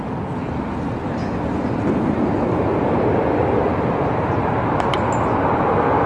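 Rushing noise of passing traffic that builds gradually over several seconds, with a sharp click right at the start.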